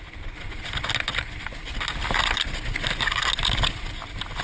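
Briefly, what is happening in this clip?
Mountain bike riding fast down a dirt trail: tyre noise on the dirt with many irregular rattles and clanks from the bike over bumps, and a low wind rumble on the microphone.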